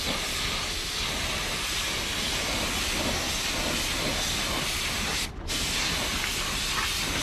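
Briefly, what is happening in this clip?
Suction-feed compressed-air spray gun hissing steadily as it sprays paint.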